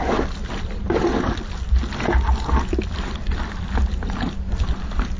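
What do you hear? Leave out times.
Hands mixing chunks of raw giant trevally fish with salt, turmeric and chilli masala: a continuous, irregular wet squishing of the pieces being turned and rubbed together.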